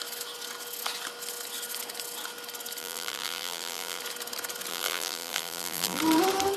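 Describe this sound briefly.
Hands rubbing and flexing a Wilson A2K leather baseball glove as conditioner is worked into the leather to keep it supple: faint rubbing and light ticks from the leather and lacing over a steady faint hum.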